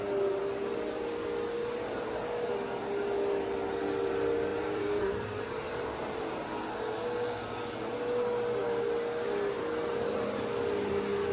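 Bagless upright vacuum cleaner running steadily as it is pushed back and forth over low-pile carpet, its motor note shifting slightly in pitch under the airflow hiss.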